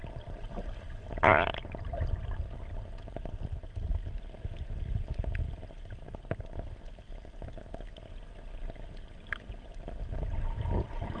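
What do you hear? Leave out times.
Underwater water noise picked up through a camera housing during a snorkeling swim over shallow reef.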